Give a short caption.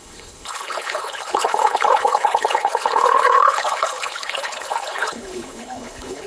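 A string of separate animal clips: water sounds.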